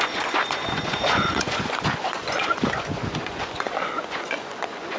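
Outdoor ice rink ambience: scattered irregular clicks and knocks with faint distant voices, and a thin high tone that lasts for about a second and a half near the start.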